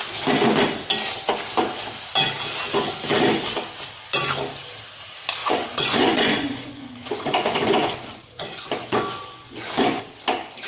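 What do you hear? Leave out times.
A spatula stirring and scraping raw mutton pieces through fried masala in a metal kadai, in repeated irregular strokes, with the meat sizzling underneath: the mutton being mixed into the fried spice paste.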